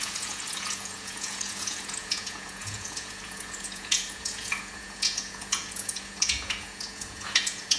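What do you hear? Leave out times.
Keerai vadai (urad dal, spinach and beetroot fritters) deep-frying in hot oil: a steady sizzle with scattered crackles and pops.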